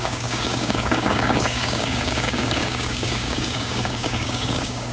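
Bhatura deep-frying in a pan of hot oil, the oil sizzling and bubbling steadily around the dough.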